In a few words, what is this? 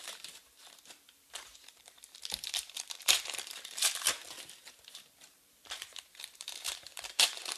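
card pack wrapper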